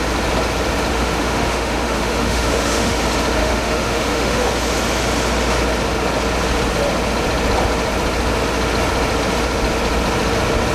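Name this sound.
engine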